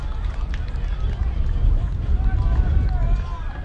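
Distant shouts and calls of rugby league players on the field, over a constant low rumble of wind on the microphone.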